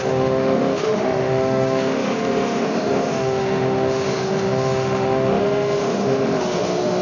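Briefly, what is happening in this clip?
Maruyama MBS420RS 43cc two-stroke backpack brush cutter running at high throttle while cutting tough, thick grass. The engine note stays high and steady, sagging and recovering slightly now and then as the cutting head takes load.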